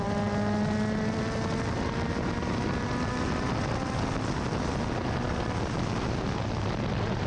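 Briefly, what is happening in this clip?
F3 open-wheel race car engine heard from the cockpit, accelerating with rising pitch and dropping back at each upshift.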